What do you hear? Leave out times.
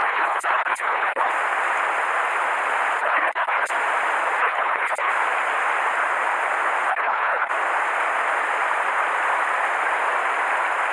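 Mountain stream rushing over boulders and small cascades, a steady, even rush of water.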